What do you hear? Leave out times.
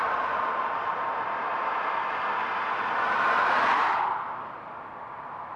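A tractor-trailer tanker truck driving past on gravel: engine and tyre noise build to a peak and fall away as it passes. This happens several times, and in one place the sound cuts in suddenly.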